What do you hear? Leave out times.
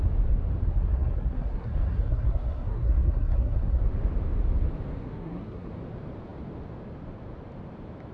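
Ocean surf.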